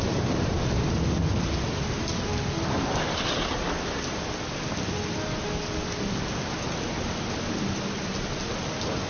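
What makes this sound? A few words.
thunderstorm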